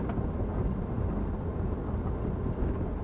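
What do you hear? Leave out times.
Steady road and engine rumble inside a Tata Safari SUV's cabin as it drives along a construction-site service road.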